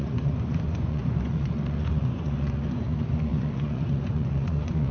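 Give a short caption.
HO-scale model freight cars rolling steadily along the track, a continuous low rumble with scattered light clicks.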